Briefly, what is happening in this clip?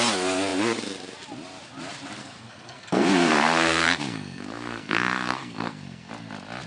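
Enduro motorcycle engines revving hard, their pitch repeatedly climbing and dropping as riders accelerate and shift through the course. The sound changes abruptly a few times from one bike to another.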